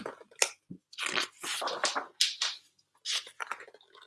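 Pages of a large picture book being turned and handled close to the microphone: a run of irregular papery rustles and crinkles.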